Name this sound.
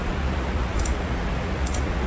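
computer mouse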